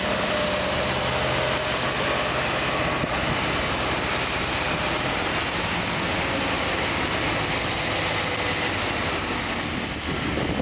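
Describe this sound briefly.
Large mining haul truck's diesel engine running steadily while its raised dump body is lowered.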